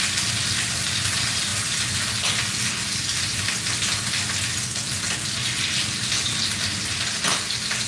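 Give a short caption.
Eggs and chorizo sizzling steadily as they fry in a skillet, the grease spitting, with light clicks of a fork stirring against the pan.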